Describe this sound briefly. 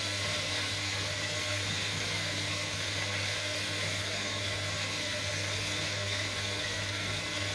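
Front-loading washing machine on its final rinse: the drum turning a load of shirts through the rinse water, with a steady motor hum under the wash of water.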